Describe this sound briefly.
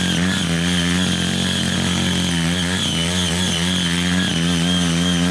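CY80 mini power tiller's 78.5 cc engine running at high revs as its six rotary tilling blades churn the soil, the pitch wavering slightly.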